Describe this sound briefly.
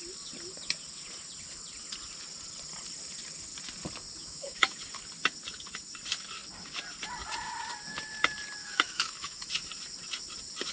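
A steady, high-pitched chorus of insects, with frequent sharp clicks and snaps scattered through it and chickens clucking faintly now and then.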